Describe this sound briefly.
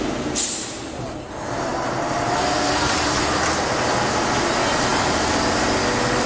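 Diesel engine of a DAF MB 200 bus with a Wilson gearbox pulling under way, its pitch rising.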